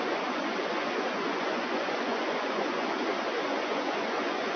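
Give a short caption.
Steady rush of water pouring over a river weir, at its loudest with the river swollen after a typhoon.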